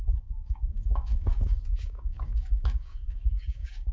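Mastiff puppy playing with a rubber ball: a low, irregular thumping rumble, with a few sharp knocks as the ball and paws hit the tile floor.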